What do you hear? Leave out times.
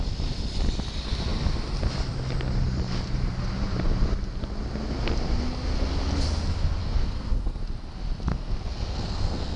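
Heavy truck traffic heard from a moving bicycle, with wind rushing over the microphone.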